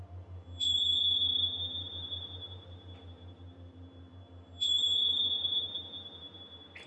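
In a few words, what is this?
tingsha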